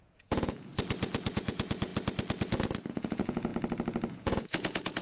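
M240B belt-fed 7.62×51mm machine gun firing bursts of automatic fire at about ten shots a second: a short burst about half a second in, a longer one of about two seconds, then more bursts near the end.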